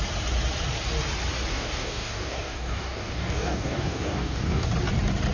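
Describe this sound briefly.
Off-road jeep's engine running, heard from inside the cabin, as it drives through a shallow river crossing.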